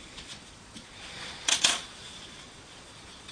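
Small metallic clicks of a hex key working the blockage-release bolts on the nose of a Parkside electric nailer-stapler, with a short metal clatter about one and a half seconds in, the loudest sound.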